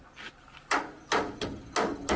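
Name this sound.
metal tapping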